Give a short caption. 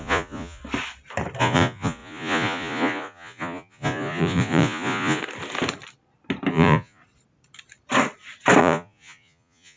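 Packing tape being cut and torn off a cardboard box, with crinkling and scraping of tape and cardboard in irregular bursts and short pauses.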